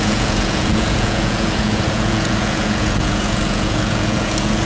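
Diesel freight locomotives approaching on the main line, their engines giving a steady low rumble with a constant hum.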